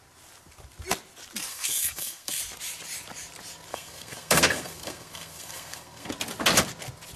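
Heavy thuds and knocks as a big round weight is lifted off the tarmac and carried to a pickup truck's open tailgate, the loudest thud a little past halfway and two more about two seconds later. Near the end a low rumble comes in.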